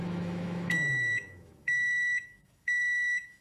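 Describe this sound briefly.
Microwave oven running with a steady hum, which stops as its timer runs out.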